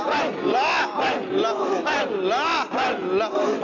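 Zikr chanting: a crowd of men repeating "Allah" together in loud, rhythmic calls. Each call rises and falls in pitch, with one amplified voice leading.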